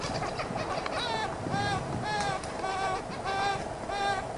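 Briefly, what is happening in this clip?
Magellanic woodpecker calling.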